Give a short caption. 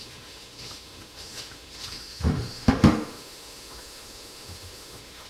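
Kitchen faucet running over zucchini being rubbed clean under the stream into a stainless steel sink and metal colander, with a few knocks.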